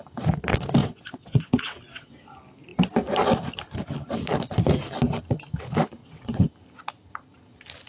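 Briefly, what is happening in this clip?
Black-and-white kittens chewing food from a plate, close by.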